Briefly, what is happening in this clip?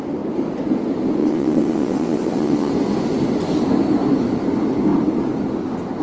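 Street trams passing on track laid in cobbles. A modern low-floor tram runs by close.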